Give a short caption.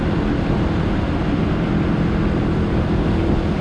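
Suzuki GSX-S125's single-cylinder engine running under way.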